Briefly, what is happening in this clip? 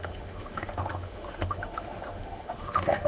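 River water flowing over rocks, heard from a camera submerged in the stream: muffled gurgling and bubbling with many small scattered clicks over a low rumble.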